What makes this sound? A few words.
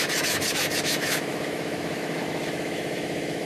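sandpaper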